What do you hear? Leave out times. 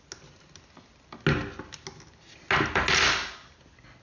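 Small, irregular clicks and rattles of hands handling and tightening the nut on a banana-jack binding post in a panel.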